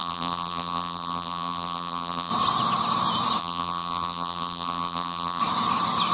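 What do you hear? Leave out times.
Steady high-pitched insect drone.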